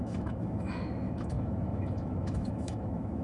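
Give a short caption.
A car engine idles steadily with a low hum, heard from inside the parked car.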